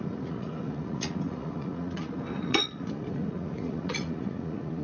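Irregular light metal-on-metal strikes on a red-hot mild steel bar held in a vise, about one a second. The loudest, near the middle, rings briefly. A steady low rumble runs underneath.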